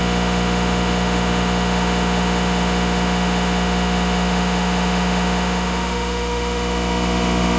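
Steady electrical hum with several fixed tones from a hot air rework station running, blowing low-pressure hot air over a laptop GPU during a preheat stage of a BGA reflow.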